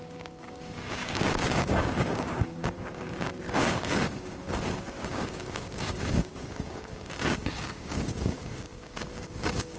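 Tussar silk saree rustling and brushing in irregular bursts as it is handled and draped, with a sharp click about a second in, over a faint steady hum.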